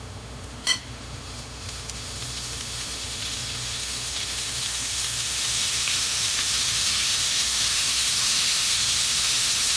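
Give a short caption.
Battered octopus tentacles deep-frying in hot oil in a pan.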